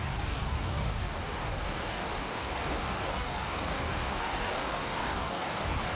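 Steady rush of churning, foamy river water, with wind buffeting the microphone during the first few seconds.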